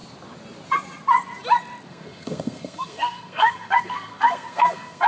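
A dog barking repeatedly in short barks: three about half a second in, then after a short pause a steady run of about two to three barks a second.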